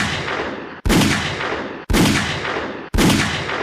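Four 9mm pistol shots from a Sig Sauer P938 firing Lehigh Defense Maximum Expansion 105-grain solid-copper hollowpoints into ballistic gelatin. The first shot comes right at the start and the other three follow about a second apart. Each shot rings away and is cut short by the next.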